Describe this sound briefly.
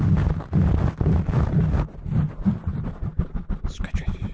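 Fingertips and nails scratching and rubbing fast and hard on a foam microphone windscreen right at the capsule: a dense, loud run of scrapes with a heavy low rumble.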